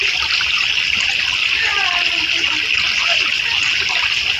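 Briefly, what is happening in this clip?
Small woodland stream trickling steadily over stones, a faint, even running-water hiss.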